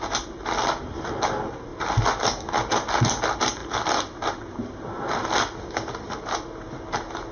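YongJun MGC 7x7 magnetic speed cube being turned by hand: quick irregular clusters of sharp plastic clicks as its layers turn and snap into place.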